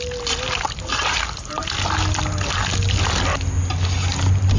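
Water pouring and splashing in short spells, then a steady low hum from about two seconds in.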